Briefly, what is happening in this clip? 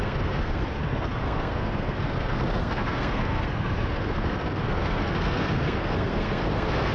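Cruiser motorcycle riding along at road speed, heard as heavy wind buffeting on the microphone over the engine and tyre noise.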